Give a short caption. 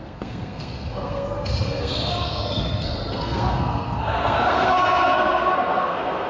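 Live sound of a futsal game in a sports hall: players shouting and calling to each other over scattered thuds of the ball being kicked and bouncing on the court.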